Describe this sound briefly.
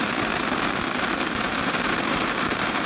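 Fireworks crackling and fizzing in a dense, continuous crackle.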